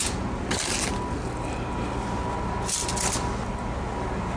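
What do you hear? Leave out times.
Cookie dough being worked by hand.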